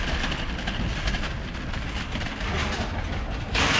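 Empty wire shopping cart rattling as it is pushed over paving, then a loud metallic clatter near the end as it is rammed into a row of nested carts.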